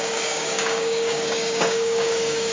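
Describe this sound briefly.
Numatic Henry vacuum cleaner running steadily: a constant motor whine over rushing air as the floor tool is worked over carpet, with a few short knocks from the tool and hose.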